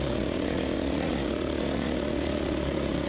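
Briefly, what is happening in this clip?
Dirt bike engine revving up and down continuously as it is ridden along a rough trail, loud throughout, with a few sharp clicks along the way.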